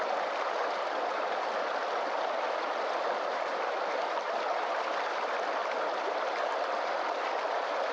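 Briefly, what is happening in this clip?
Fast, shallow mountain stream rushing over rocks: a steady, unbroken rush of water.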